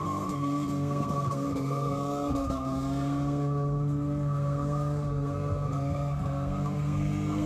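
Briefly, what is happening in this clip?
Nissan R31 Skyline's RB30E straight-six held at high revs as the car spins donuts, rear tyres spinning and squealing on the asphalt. The revs dip briefly a few times and come straight back up.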